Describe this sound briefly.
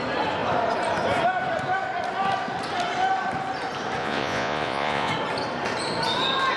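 Basketball dribbled on a hardwood gym floor, with the steady overlapping chatter and calls of players and spectators filling a large hall.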